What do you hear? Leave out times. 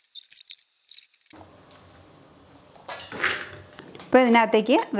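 Hands working chopped dried and candied fruit and nuts around a stainless-steel bowl.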